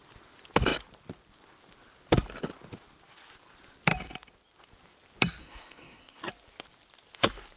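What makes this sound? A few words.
pickaxe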